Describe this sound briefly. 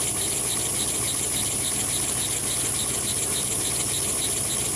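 Small single-cylinder vertical model steam engine, machined from bar stock, running steadily on compressed air: an even, rapid exhaust beat over a constant high hiss.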